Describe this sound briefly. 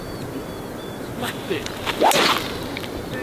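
TaylorMade Qi10 three-wood striking a Titleist Pro V1x golf ball off the tee.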